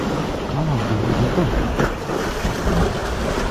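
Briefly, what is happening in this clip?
Wind buffeting the microphone in uneven gusts, over the wash of small waves breaking on a sandy shore.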